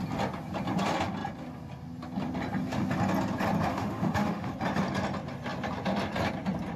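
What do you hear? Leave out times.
Hydraulic crawler excavator's diesel engine running steadily under load, with irregular metallic clanks and knocks from the bucket and tracks as it works the soil.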